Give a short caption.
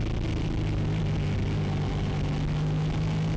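Motorcycle engine running steadily under way, over a constant rush of noise.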